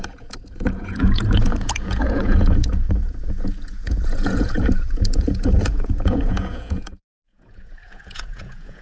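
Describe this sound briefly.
Muffled water movement heard through an underwater camera housing on a speargun while the diver swims just below the surface: a steady low rumble and sloshing, with many scattered clicks and knocks.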